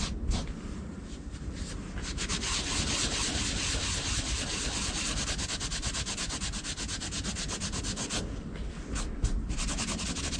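Cloth rubbed briskly back and forth over the brass rivets of a leather knife sheath, polishing them. A faint, quick, even rubbing sets in about one and a half seconds in and thins to a few separate strokes near the end.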